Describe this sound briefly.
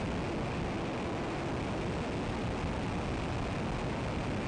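Steady, very loud rush of a model airplane's motor, propeller and airflow, picked up by a small camera mounted on the fuselage of a radio-controlled Cessna 185 in flight.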